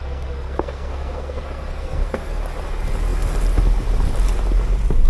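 Jeep Wrangler driving over a rough dirt trail: a low engine and drivetrain rumble that grows louder toward the end, with scattered knocks and rattles from the rocky ground.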